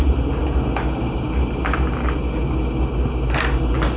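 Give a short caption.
Brief, soft rustling and brushing as a hand scatters shredded cheese over macaroni in a disposable aluminium pan. The first swish is the loudest and several fainter ones follow, over a low steady hum.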